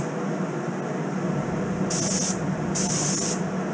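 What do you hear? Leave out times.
A gravity-feed spray gun spraying Cerakote coating in four short hissing trigger pulls.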